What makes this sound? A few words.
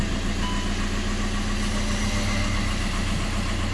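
car engine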